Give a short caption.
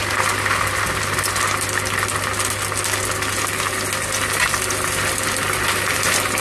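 Grated-potato pancake batter sizzling as it fries in hot oil in a nonstick frying pan, a steady crackling hiss.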